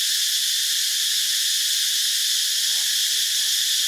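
A chorus of forest insects keeps up a steady, high-pitched drone without let-up.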